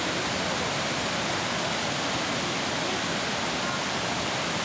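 Waterfall: a loud, steady rush of water falling onto rocks and churning into spray at the foot of the falls.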